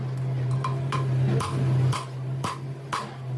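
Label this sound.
metal tapping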